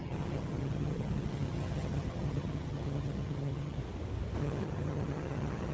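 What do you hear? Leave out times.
Sea surf breaking and washing onto a sandy beach, with wind buffeting the microphone.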